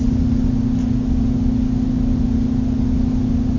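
Steady low electrical hum with a low rumbling hiss beneath it: the background noise of the recording setup.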